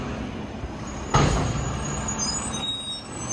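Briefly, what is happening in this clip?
Mack MRU garbage truck with a Heil Dura Pack body running at close range, its engine and hydraulics working steadily.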